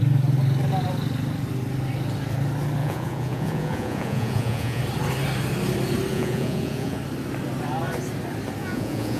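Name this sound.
vehicle engine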